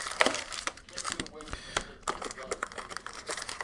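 Foil trading-card packs crinkling and rustling as they are handled and pulled from a cardboard hobby box, with many small irregular crackles and clicks.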